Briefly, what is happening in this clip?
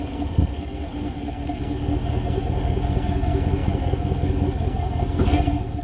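2021 GMC Sierra's 5.3-litre V8 idling through its stock exhaust.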